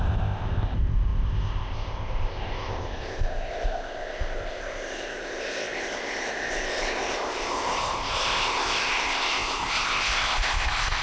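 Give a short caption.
Twin-turboprop ATR 72 airliner's engines and propellers running as it comes in to land and rolls along the runway.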